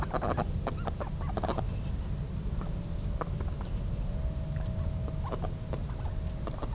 The new duck pond, Reading, UK - The morning duck ritual
We recently got three lovely Khaki Campbell ducks - my favourite breed - and installed them in an enclosure with a pond and the duck house that my family bought me for my birthday. Now each morning starts with the nice ritual of opening up the duck house, cleaning their food bowl and replacing the food in it, cleaning their water dish and tidying up the straw in their duck house. While I do these simple care things for the ducks they flap and quack and make a noise, as they do not really enjoy human interference in their duck lives. I love the duck buddies already, and especially the wonderful sounds they bring into our lives. Hopefully one day soon there will also be some eggs...